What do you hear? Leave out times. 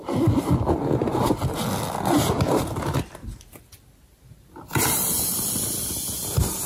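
A slime-filled rubber balloon being handled and squeezed.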